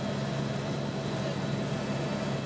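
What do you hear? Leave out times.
Helicopter in flight, heard from inside the cabin: a steady, loud drone of engine and rotor noise with a constant low hum.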